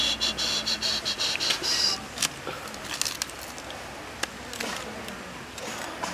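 An insect buzzes with a rapid, pulsing high trill for about two seconds at the start, then stops; scattered light clicks and taps follow.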